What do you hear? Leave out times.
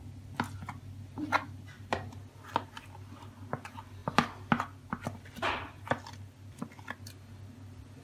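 Plastic container and mixer-grinder jar knocking and clicking together, irregular sharp taps as thick, partly frozen kulfi mixture is scraped from one into the other.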